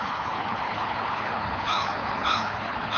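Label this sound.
crow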